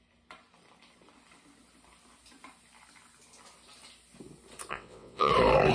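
A man chugging soda from two cans held to his mouth at once, with faint gulping and liquid sounds. Near the end comes a loud sound from his open mouth, falling in pitch.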